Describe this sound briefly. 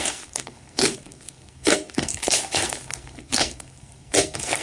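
Hands squeezing and kneading glossy slime, trapped air popping and crackling in quick runs of sharp clicks.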